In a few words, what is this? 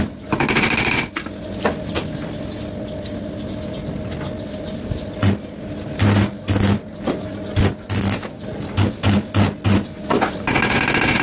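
arc welding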